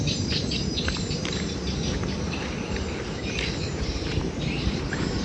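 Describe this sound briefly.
Rural outdoor ambience of small birds chirping over a steady buzz of insects.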